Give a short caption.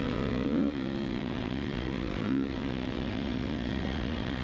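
Several motocross motorcycles racing, their engines revving up and falling back over and over as the riders work the throttle and shift gears, with more than one bike heard at once.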